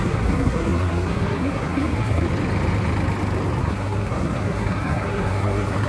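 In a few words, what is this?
tractor engine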